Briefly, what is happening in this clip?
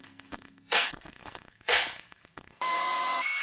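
Irregular wooden knocks and metal clacks of bar clamps and hardwood blocks being handled and tightened on a glue-up, a few of them sharp and loud.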